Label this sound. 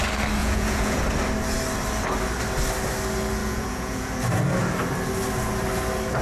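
excavator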